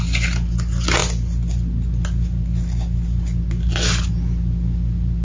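Packaging handled by hand: a series of short rustles and crinkles, the longest a little over three and a half seconds in, over a steady low hum.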